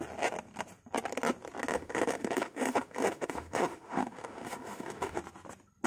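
Filled latex balloon squeezed and stretched between the fingers: a rapid run of scratchy rubbing and rustling of the rubber, with one sharp snap near the end.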